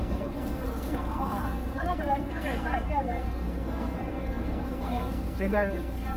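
Indistinct chatter of people talking across a busy fish-market floor, over a steady low rumble. The voices are clearest between about one and three and a half seconds in, and a nearer voice starts just before the end.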